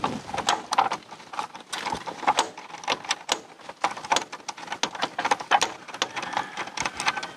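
Hand ratchet clicking in a rapid, uneven series of sharp clicks as a 14 mm muffler mounting bolt on a Honda ADV 150 scooter is wound out by hand.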